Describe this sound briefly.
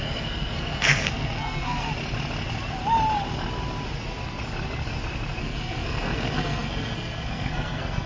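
Steady low rumble of riverboat engines.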